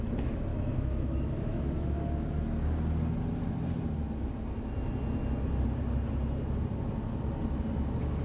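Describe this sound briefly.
Volvo B7TL double-decker bus under way, heard from the upper deck: the diesel engine runs steadily with its pitch slowly rising as the bus gathers speed. A slight whine from the engine's cooling fan runs underneath.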